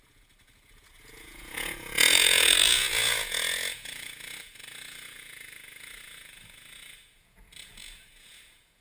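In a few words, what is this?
motorcycle engine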